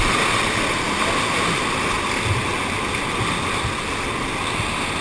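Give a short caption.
Churning whitewater in a river hole around a surfing kayak: a steady rush of water close by.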